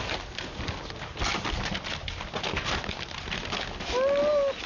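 Rottweiler–Australian Shepherd mix puppies scrambling about on newspaper, with a run of rustles and paw clicks and a louder knock about one and a half seconds in. Near the end one puppy gives a brief whine that rises and falls.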